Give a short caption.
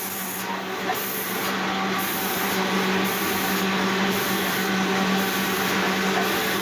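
SWAFM 1050 thermal laminating machine running while it feeds and laminates printed sheets.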